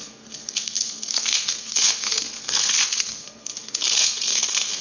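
Foil wrapper of a Topps trading-card pack crinkling and tearing as it is opened by hand, in an irregular run of rustles and crinkles.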